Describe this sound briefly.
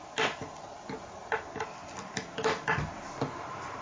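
Plastic Lego bricks clicking and knocking as they are pressed together and set down on a wooden table: sharp, irregular clicks.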